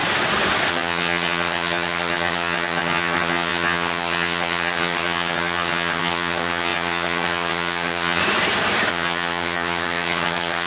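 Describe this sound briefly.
Small spring-fed waterfall spilling over rocks into a pool, a steady, even splashing rush.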